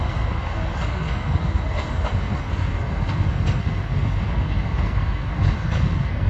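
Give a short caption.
A passenger train rolling past on the station tracks.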